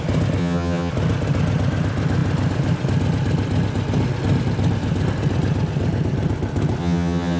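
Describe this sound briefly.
Indian Chief Classic's 1720cc V-twin engine idling steadily, an even, unbroken run of firing pulses.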